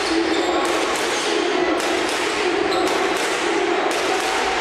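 Live basketball game sounds in a gym: a basketball bouncing and thudding on the wooden court amid a steady din of players' and bench voices, with scattered sharp knocks.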